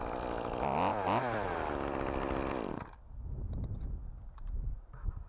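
Chainsaw running at high revs, its pitch dipping and recovering twice about a second in, then falling as the throttle is let off, its sound dropping away about three seconds in. Only faint knocks and rustle follow.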